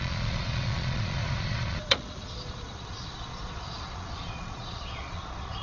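A steady low motor hum that cuts off with a sharp click about two seconds in. A quieter background with faint high chirps follows.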